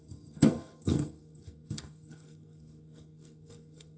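A hand pressing a paper tissue onto wet small fish in a stainless steel colander: a few sharp knocks and rustles in the first two seconds, then faint scattered ticks over a steady low hum.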